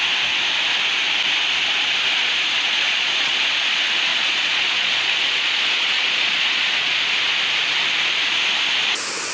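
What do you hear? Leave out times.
Waterfall pouring over layered rock ledges: a steady, even rushing hiss of falling water.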